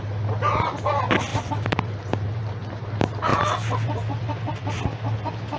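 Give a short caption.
Chickens clucking and calling: a few short calls.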